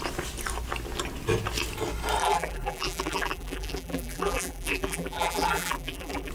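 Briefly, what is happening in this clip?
Close-miked eating: repeated bites and crunching chews of chocolate Pocky biscuit sticks.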